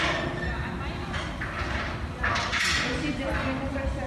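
Indistinct nearby voices in an indoor riding arena, over the soft low hoofbeats of a horse cantering on the sand footing.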